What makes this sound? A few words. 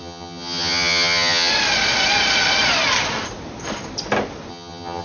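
cordless drill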